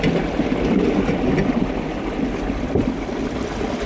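Water trickling and flowing in a small ditch, with a single knock about three seconds in.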